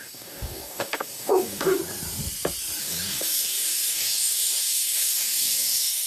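A few light metal clicks and clinks from a socket and extension being handled on the engine, then a steady high hiss that swells over a couple of seconds, holds, and cuts off abruptly at the end.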